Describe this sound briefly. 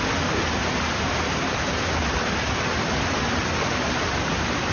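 Water pouring over a low concrete weir into a shallow river pool.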